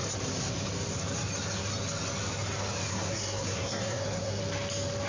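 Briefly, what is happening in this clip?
Street-stall background noise: a steady low rumble and hiss, like passing traffic.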